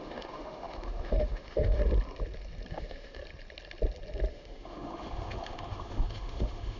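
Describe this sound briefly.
Water recorded underwater: irregular bubbling and sloshing with low rumbles, its character shifting abruptly a couple of times.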